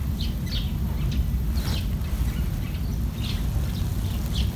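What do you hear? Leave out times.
Ginger cat purring close up, a steady low rumble that runs without a break. Short, faint bird chirps are scattered over it.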